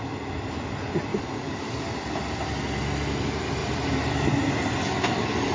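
KAMAZ street-washing truck's diesel engine running as it drives slowly past at close range, growing louder as it nears, while its front nozzles spray water onto the road with a steady hiss.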